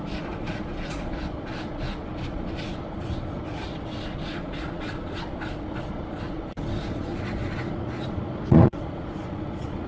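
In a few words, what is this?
paintbrush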